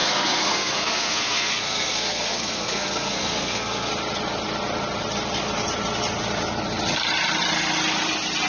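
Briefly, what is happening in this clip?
Drum wood chipper running with a steady machinery drone. Several bursts of louder, noisy crunching come through as wood waste is fed into the drum and chipped.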